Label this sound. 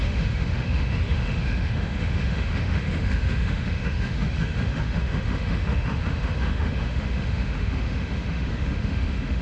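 freight train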